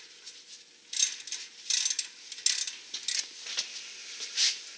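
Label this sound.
hand tools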